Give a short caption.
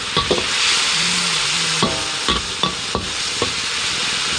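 Meat pieces frying in oil in a large wok, a steady sizzle.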